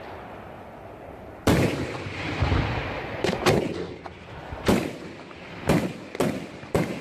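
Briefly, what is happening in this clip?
Aerial firework shells bursting: sharp bangs, each with a rumbling echo.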